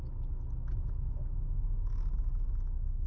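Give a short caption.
Steady low rumble inside a parked car's cabin, from the engine idling and the climate fan blowing, with a few light clicks from the climate-control buttons and knob.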